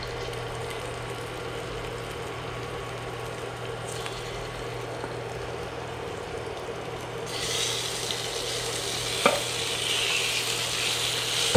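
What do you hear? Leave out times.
Marinated prawns sizzling in hot coconut oil in a nonstick frying pan.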